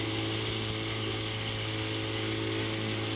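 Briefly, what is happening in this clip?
Motorboat engine running at a steady hum, with water rushing and splashing past the hull.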